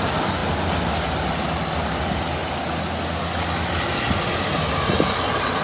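Steady rush of fast, muddy floodwater flowing in a wide river channel, with a low steady hum underneath.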